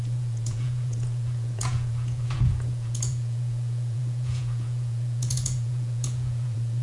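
Scattered clicks from working a computer at a desk, with one louder thump a little over two and a half seconds in, over a steady low hum.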